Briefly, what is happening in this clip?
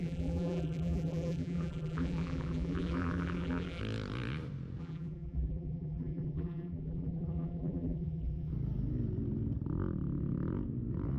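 Dirt bike engines racing past one after another, revving hard, their pitch rising and falling as each bike comes by.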